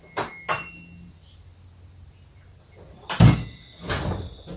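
Knocks and handling noises: two light clicks under half a second in, then a loud thump about three seconds in, followed by a short rustle.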